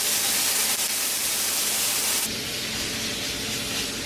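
Sliced bell peppers sizzling in olive oil in a stainless steel pan, a steady hiss. About two seconds in it drops abruptly to a much quieter hiss.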